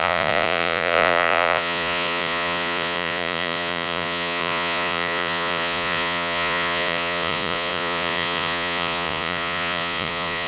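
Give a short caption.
ATR 72-600 turboprop engines running on the ground: a steady whine made of several held tones over a rushing hiss.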